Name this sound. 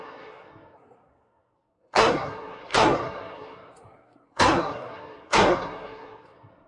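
rifle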